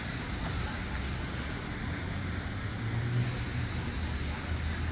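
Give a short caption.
Steady low outdoor rumble of wind on the microphone and distant traffic.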